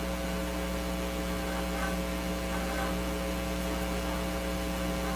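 Steady electrical mains hum with a buzzy row of overtones, unchanging throughout.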